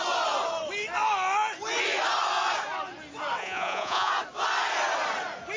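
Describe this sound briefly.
A crowd of many voices shouting and yelling at once, with several loud single yells close by standing out above the rest.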